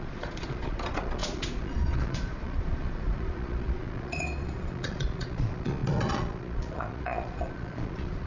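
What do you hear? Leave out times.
Kitchen tap running and splashing into a cup at the sink, amid scattered clatter of dishes and utensils, with one sharp knock late on.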